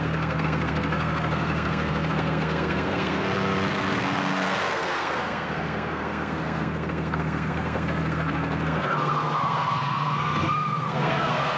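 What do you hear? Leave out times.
Vehicle engines running hard with a steady drone.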